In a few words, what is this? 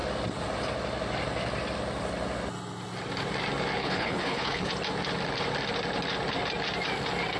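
tile plow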